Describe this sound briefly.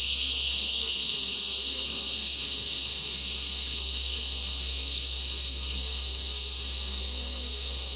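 Loud, steady insect chorus: a shrill, continuous high hiss with no breaks or changes.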